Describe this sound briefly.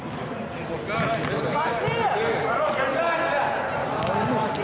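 Indistinct men's voices calling out during a five-a-side football game, with scattered sharp thuds of a football being kicked and bouncing on artificial turf inside an air-supported dome.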